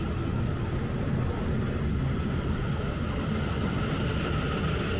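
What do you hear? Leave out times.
South Western Railway electric multiple-unit train pulling out of the platform and running past.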